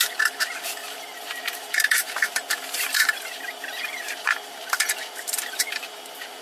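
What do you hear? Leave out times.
Irregular clicks, clinks and knocks of metal sit-ski parts being handled and bolted together.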